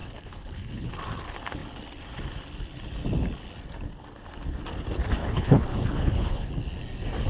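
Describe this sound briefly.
Norco One25 hardtail dirt jump bike rolling fast down a rocky dirt trail: tyres rumbling over loose dirt and stones and the bike rattling, with wind buffeting the microphone. A few harder knocks from hits on the rough ground.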